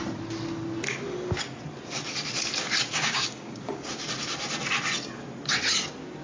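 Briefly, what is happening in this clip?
Chef's knife slicing raw pork on a wooden cutting board: a series of irregular rasping cutting strokes, with a few sharp clicks of the blade against the board.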